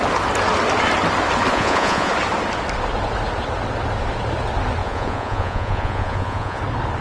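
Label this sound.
river water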